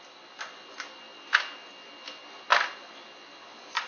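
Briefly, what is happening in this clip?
Clicks and knocks of circuit boards and the plastic keyboard case being handled and fitted by hand.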